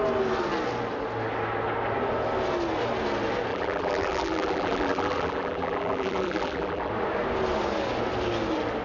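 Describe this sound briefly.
NASCAR Cup Series stock cars' pushrod V8 engines at full throttle as the field races past, one car after another, each engine note dropping in pitch as it goes by, over a continuous blend of engine noise from the rest of the pack.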